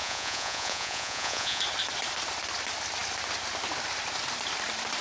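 Outdoor background at a fishing pond: a steady hiss with a few sharp, irregularly spaced clicks and faint high chirps.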